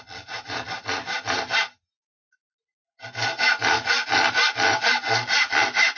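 Wood being worked by hand with fast, even back-and-forth strokes, like a hand saw or a rasp cutting into it, about four or five strokes a second. The strokes stop about one and a half seconds in, start again a little over a second later, and quicken toward the end.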